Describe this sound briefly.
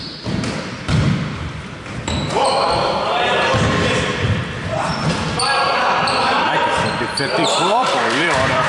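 Basketball being dribbled and bounced on a wooden gym floor during live play, with short high squeaks of sneakers and players' voices calling out, all echoing in a large hall.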